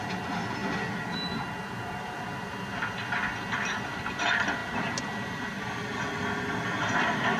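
Komatsu PC350 hydraulic excavator's diesel engine running steadily as its bucket handles large boulders, with rocks knocking against each other several times in the second half, the loudest knock near the end.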